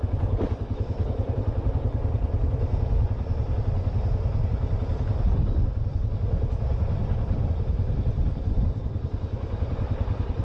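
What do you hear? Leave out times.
Quad bike engine running while riding, a rough low rumble.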